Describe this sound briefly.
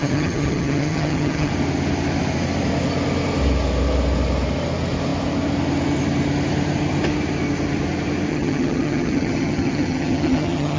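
Bulldozer diesel engine running steadily under work.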